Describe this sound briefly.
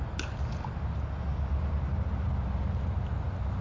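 Steady low rumble of wind buffeting the microphone.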